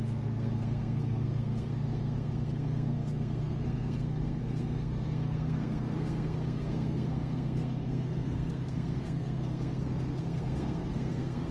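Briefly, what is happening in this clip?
2003 Subaru WRX's turbocharged flat-four engine at a steady highway cruise, heard from inside the cabin: a constant low engine drone mixed with tyre and road noise.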